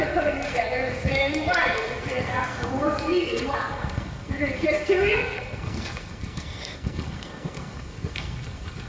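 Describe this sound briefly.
Hoofbeats of a horse trotting on soft dirt arena footing.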